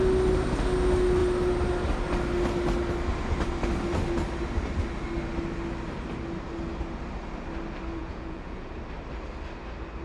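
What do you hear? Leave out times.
SŽ Class 610 Stadler FLIRT diesel multiple unit running along the tracks and moving away.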